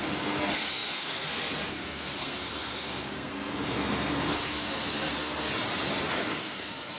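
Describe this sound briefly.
Vacuum forming machine running.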